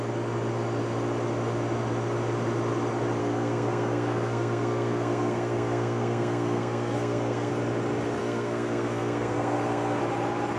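Boat engine running steadily under way, a low, even drone with a strong steady tone. It becomes quieter about ten and a half seconds in.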